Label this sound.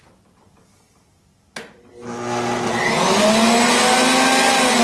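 wood chipper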